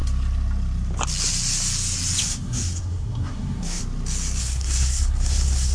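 Charter fishing boat's engine running steadily, a continuous low drone, with a high hiss that comes and goes over it.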